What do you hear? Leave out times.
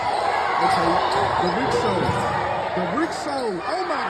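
Basketball game in a gym.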